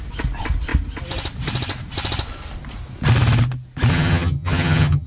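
Airsoft rifle firing full-auto in four short bursts with a steady buzz, starting about three seconds in. Before them comes a rapid patter of clicks.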